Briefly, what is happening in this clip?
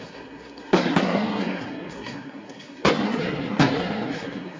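Aerial fireworks shells bursting overhead.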